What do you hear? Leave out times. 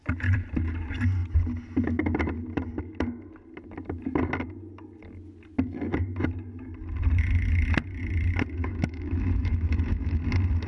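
Knocks and clicks as a bicycle-mounted camera is handled and the ride gets under way.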